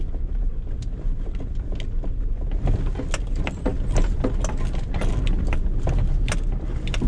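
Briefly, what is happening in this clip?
Cabin sound of a 2013 Suzuki Jimny's 1.3-litre inline-four driving slowly off road: a steady low engine and drivetrain rumble with frequent knocks and rattles as the body and tyres jolt over the rutted dirt track.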